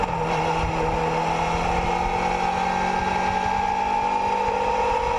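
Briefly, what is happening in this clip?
Kawasaki Zephyr's air-cooled inline-four engine under way on an open road, heard from the bike itself, its note rising and falling with the throttle.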